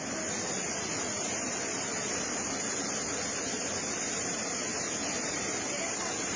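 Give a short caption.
Flash-flood torrent of muddy water from a swollen ravine, rushing loud and steady.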